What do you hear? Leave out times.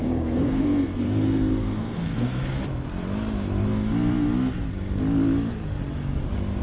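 Dirt bike engine heard close from the rider's helmet, revving up and dropping off again and again as the throttle is opened and closed and the gears are shifted, with a rising and falling pitch throughout.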